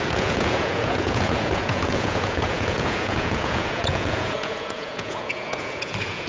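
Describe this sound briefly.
Several handballs bouncing on a wooden sports-hall floor, many bounces overlapping, mixed with running footsteps and voices.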